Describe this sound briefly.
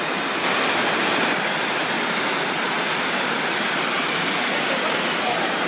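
A Caterpillar wheel loader's diesel engine runs steadily.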